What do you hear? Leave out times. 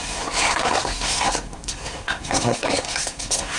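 Pages of a hardcover picture book being opened and turned by hand: a run of short paper rustles and rubs.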